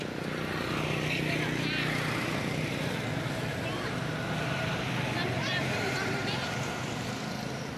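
A motor vehicle's engine running with a steady low hum that swells about half a second in and eases off near the end, with a few faint, short high-pitched chirps over it.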